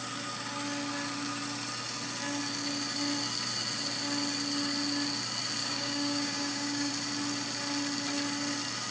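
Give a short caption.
Horizontal metal-cutting bandsaw sawing through aluminum bar stock under coolant.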